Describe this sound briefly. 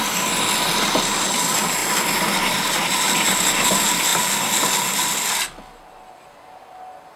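Steel knife blade ground against the abrasive rim of a turning wheel.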